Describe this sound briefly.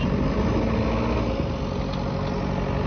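JCB 3DX backhoe loader's diesel engine revving up and dropping back again and again as the loader digs and lifts, with a few sharp clanks between.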